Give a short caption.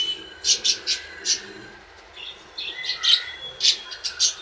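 Budgerigars chirping and chattering in quick, irregular short calls while they feed, with bursts of wing flapping as birds flutter up and land.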